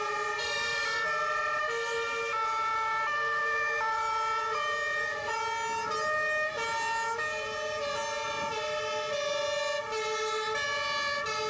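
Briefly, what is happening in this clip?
Two-tone sirens of several fire engines sounding at once, each alternating between two pitches and overlapping out of step with the others, with the trucks' engines rumbling as they drive past.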